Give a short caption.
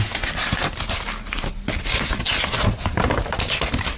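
Paper rustling and crinkling in short irregular bursts as a folded poster is handled and unfolded.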